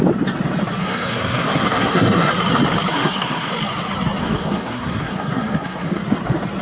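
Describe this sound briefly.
Car engine idling steadily.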